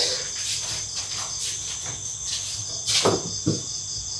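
Crickets chirping in a steady, evenly pulsing trill. Two dull knocks come about three seconds in.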